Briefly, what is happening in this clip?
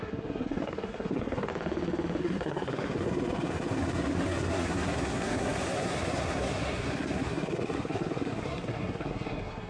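US Navy helicopter flying past overhead, its rotor and engine noise swelling and easing as it passes.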